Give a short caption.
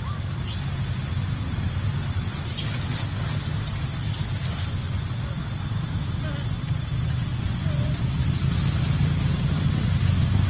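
Steady, high-pitched drone of insects, with a low steady rumble underneath and a few faint ticks.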